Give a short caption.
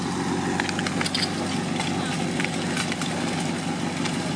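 Portable fire pump's engine running steadily.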